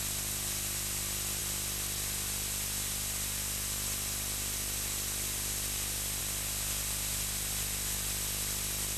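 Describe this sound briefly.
Steady hiss with a low electrical hum and no other sound, unchanging throughout: the noise floor of a soundless film transfer.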